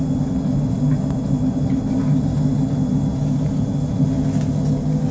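Atmos wood-gasification boiler running: a steady low rumble with a faint hum, from its draught fan and the burning wood gas.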